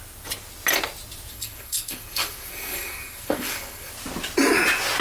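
Small metal chainsaw parts and hand tools handled on a workbench: scattered clinks and knocks, with a louder clatter near the end.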